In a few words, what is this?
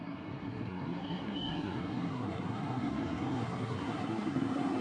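vehicle engine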